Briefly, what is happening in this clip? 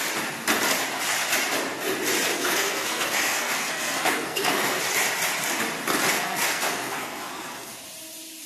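Tamiya Mini 4WD car on an SFM chassis running laps of a plastic track: the steady whirr of its small electric motor and gears, with frequent clatters as it knocks along the track walls.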